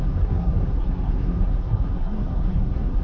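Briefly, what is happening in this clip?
Steady drone of a semi truck's engine and road noise heard from inside the cab while cruising on the highway.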